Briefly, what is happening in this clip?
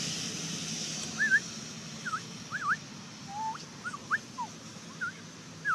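Short, thin, sliding whistle-like chirps.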